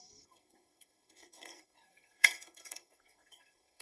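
Small metal clatter from handling an electrolysis rust-removal setup: one sharp metallic click about two and a half seconds in, followed by a few lighter knocks, as the charger's crocodile clip is taken off and set down. A faint high hiss stops about half a second in.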